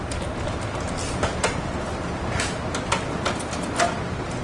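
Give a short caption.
Scattered light clicks and clanks of metal parts and tools as hands work loose the exhaust pipes and scat tubing on a light aircraft engine, about nine in all, over a steady low hum.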